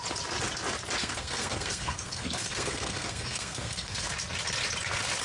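Hot avocado oil crackling and spitting in a frying pan on a wood-burning tent stove, a steady fizz with many small ticks and pops, alongside the wood fire in the stove; a brief high ring sounds at the start.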